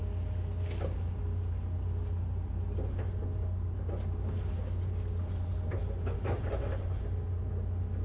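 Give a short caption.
Hitachi Zaxis 210F-5G excavator's diesel engine running steadily under working load, heard from inside the cab.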